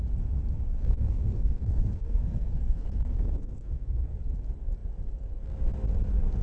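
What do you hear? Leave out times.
Kawasaki Ninja 250 motorcycle riding at road speed.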